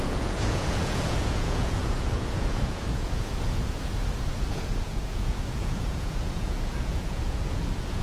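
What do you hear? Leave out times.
Strong wind rumbling on the microphone over the steady rush of rough surf breaking below.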